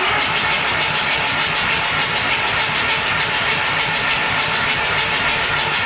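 A 1.9 TDI diesel engine being turned over by its starter motor, cranking in an even rhythm for about seven seconds and stopping without running on. It is the first cranking of a newly swapped engine, turned over to prime the oil and fuel lines before the glow plugs go in.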